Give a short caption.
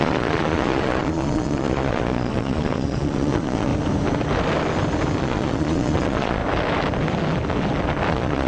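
FPV multirotor drone's motors and propellers running with a steady hum, heard from the onboard camera with heavy wind noise on the microphone.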